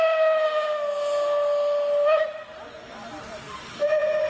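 Steam whistle of the 1911 kkStB class 310 express steam locomotive: one long steady blast that stops about two seconds in, then a second blast starting near the end, over a hiss of steam.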